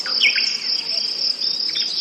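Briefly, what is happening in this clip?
A continuous high-pitched insect trill, cricket-like.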